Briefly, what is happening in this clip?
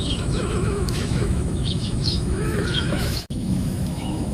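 Outdoor woodland ambience: birds chirping and calling over a steady low rumble.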